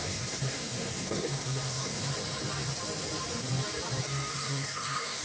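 Air plasma cutter (AuroraPRO AIRHOLD 40) cutting slots in sheet steel: a steady hiss from the torch's arc and air stream, over a low hum.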